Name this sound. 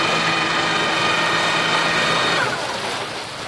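bow thruster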